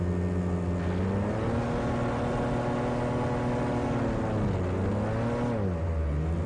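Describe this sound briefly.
Racing hovercraft's engine and thrust fan running hard.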